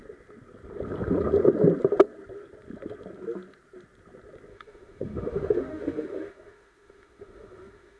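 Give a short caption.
Scuba regulator exhaust bubbles heard underwater.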